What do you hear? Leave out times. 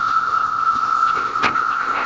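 Steady, unbroken drone of a cicada chorus.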